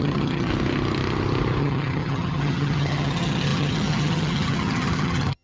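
Motorcycle engine running, rising a little in pitch about halfway through; the sound cuts off suddenly near the end.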